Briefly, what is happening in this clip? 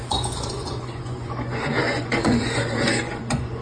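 A few faint clicks of a steel spoon against a stainless-steel pot as simmering gravy is stirred.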